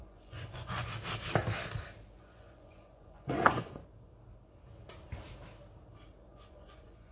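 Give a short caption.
A chef's knife peeling the skin off a ripe mango: many faint, short scraping strokes of the blade through the skin.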